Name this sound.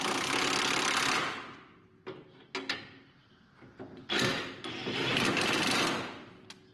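power tool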